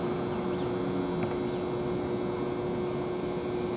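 Steady electrical hum on one pitch over faint, even outdoor background noise.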